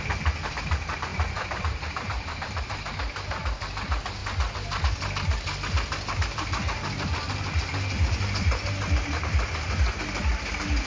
Lunapark Holesovice
Lunapark - in the former Park of Culture and Leisure in Holešovice exhibition area. Roller Caster during Sunday afternoon. Couple of fair attractions, around only few visitors. Vietnamese family resting on bench in front of the construction to observe the show.